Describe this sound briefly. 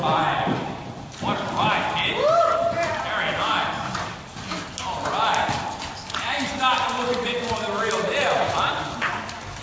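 Horse's hoofbeats on the soft dirt footing of an indoor riding arena as it canters a jump course.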